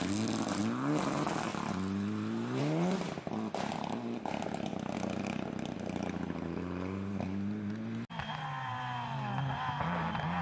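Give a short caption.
Rally car engines revving hard through corners, the pitch climbing and dropping again and again with gear changes and lifts off the throttle, one car after another.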